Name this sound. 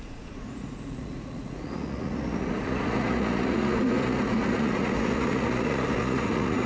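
jet ski engine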